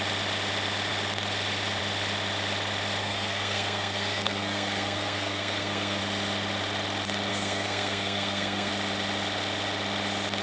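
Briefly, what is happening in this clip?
A wood lathe motor runs steadily while turning the wrench's wooden handle.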